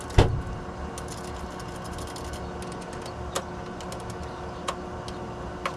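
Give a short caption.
Metal rack-mount patch panel being handled and fitted against the rails of a steel rack cabinet.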